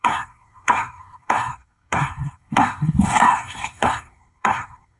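Repeated chopping blows, about ten sharp hits in a steady rhythm of roughly one every 0.6 seconds, each with a short ring, stopping abruptly near the end.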